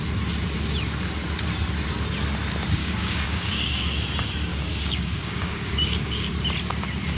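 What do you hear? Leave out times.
Rural outdoor ambience: short bird chirps here and there over a steady low background noise, with a few soft clicks and rustles.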